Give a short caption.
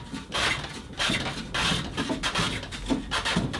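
Spokeshave shaving the curved edge of a wooden rocker in quick repeated scraping strokes.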